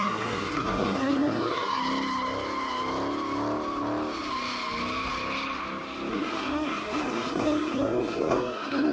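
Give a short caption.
Dodge Charger doing continuous donuts, its tires squealing steadily as they spin.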